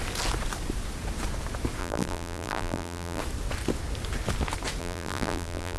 Capuchos Sintra, Lisbon, climb
Capuchos Convent, Sintra, Climbing rocks, leaves, children and adults talking